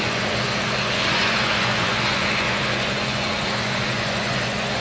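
Distant Boeing 737-800's CFM56-7B jet engines running steadily on the runway: an even rushing noise with a constant hum, not rising.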